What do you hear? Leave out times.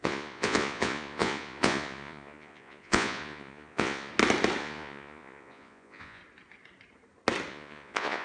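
Aerial fireworks exploding in rapid, irregular succession.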